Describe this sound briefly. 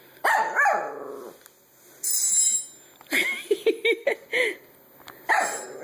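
Small puppy barking and yapping in short separate bursts.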